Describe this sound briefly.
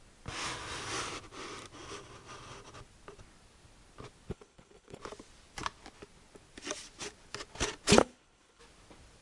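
Hands handling cardboard and paper packaging: a cardboard box drawer sliding in its sleeve, with rustling, rubbing and scattered light clicks as a hard sunglasses case and its insert are taken out. There are a few louder knocks.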